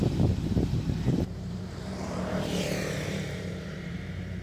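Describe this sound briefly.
Engine of a tracked rice combine harvester running close by with a rough clatter.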